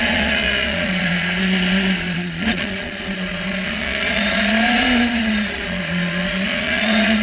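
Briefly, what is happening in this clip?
Radical SR3-RSX race car's motorcycle-derived four-cylinder engine heard onboard, running steadily at moderate revs in a low gear. Its pitch wavers gently up and down with small throttle changes and rises briefly a few times. Low wind buffeting on the microphone runs underneath.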